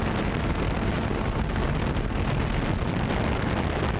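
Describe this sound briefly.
DJI Phantom 2 quadcopter's motors and propellers humming steadily, heard from the camera mounted on the drone.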